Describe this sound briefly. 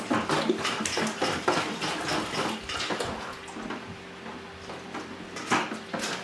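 Rinse water sloshing and pouring in the stainless-steel can of a bucket milker during its clean-up rinse, with clanks of metal and plastic as the can, bucket and lid are handled.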